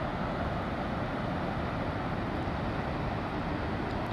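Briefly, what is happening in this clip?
Steady, even rush of whitewater from the Penobscot River rapids at Abol Falls.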